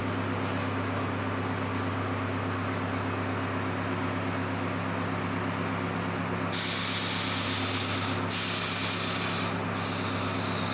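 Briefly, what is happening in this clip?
Air-ride suspension valves on a bagged Nissan D21 pickup venting air in four hissing bursts, two of them with a falling whistle as the pressure drops, over a steady low mechanical hum.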